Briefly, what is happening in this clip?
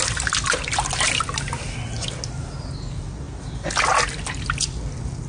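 Water splashing and trickling in two short spells.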